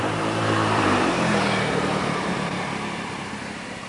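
A motor vehicle passing by: engine and tyre noise swell to a peak about a second in, the engine pitch drops as it goes past, then it fades away.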